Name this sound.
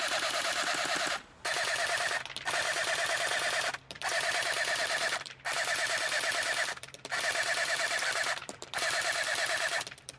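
airsoft gun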